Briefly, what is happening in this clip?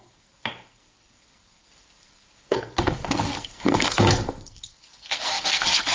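A brush scrubbing a rusty cast-iron pulley bracket in a tub of soapy water, with water sloshing and dripping.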